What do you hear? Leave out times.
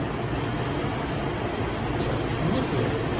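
Carom billiard balls clacking.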